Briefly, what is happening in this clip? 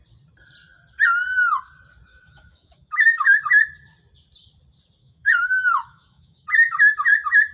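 Black-throated laughingthrush singing.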